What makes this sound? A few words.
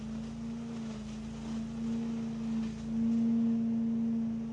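leaf vacuum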